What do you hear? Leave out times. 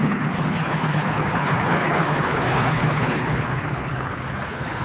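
A car passing close by on the street.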